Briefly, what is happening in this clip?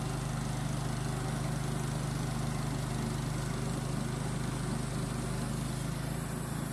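Clarke bandsaw mill's gasoline engine running steadily under load as the band blade saws through a white pine log.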